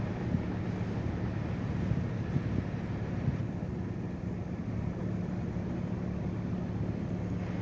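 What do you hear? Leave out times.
Excursion boat's engine running with a steady low drone, under an even rush of wind and water passing the open deck.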